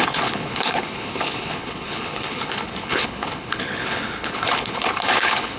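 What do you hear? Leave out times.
Crinkling and scattered sharp crackles from a frozen pack of ballyhoo bait being worked by hand to break one fish loose.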